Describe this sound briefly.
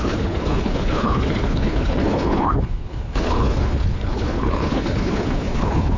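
Enduro mountain bike riding down a dirt forest trail over leaves: wind buffets the microphone over the rumble and rattle of the bike on the ground, with short squeaks several times.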